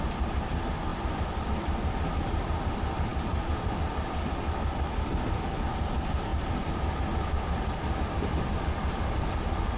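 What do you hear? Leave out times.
Enshu Railway 2000-series electric train running at speed, heard from inside the driver's cab: a steady low rumble of wheels on rail with a steady hum.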